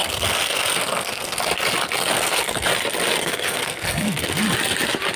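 Clear plastic polybag crinkling and rustling as a blouse is handled and pulled out of it by hand, with many small crackles.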